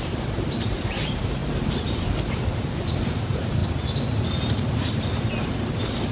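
Outdoor ambience: a steady, high, pulsing insect chorus, with a few short high chirps scattered through and a low background rumble.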